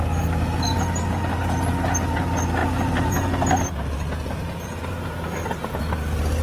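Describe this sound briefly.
CAT D6R XL bulldozer's diesel engine working a blade load, its pitch and loudness rising and falling as the load changes, with a few short knocks.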